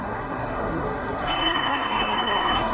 Telephone booth, Reading, UK - The sound of a telephone booth bell
Telephone booths have a sort of relic-like quality about them now that we all have mobile phones, and I found myself wondering how long it's been since this booth was either used to place or receive a call. You can hear the sounds of traffic on the road, the reflections from the bell-ringing practice further down the hill, and the mournful bleat of the unanswered phone as it rings away on its rocker.
18 May